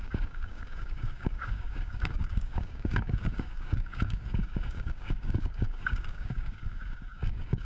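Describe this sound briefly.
Mountain bike clattering down a rough dirt trail, picked up by a chest-mounted GoPro HERO3: a dense, continuous run of knocks and rattles as the bike and tyres hit bumps, over a low rumble.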